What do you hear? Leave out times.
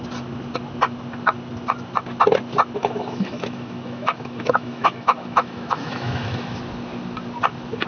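Chef's knife tapping on a bamboo cutting board as an eggplant is sliced: a quick, irregular series of short, sharp taps over a faint steady hum.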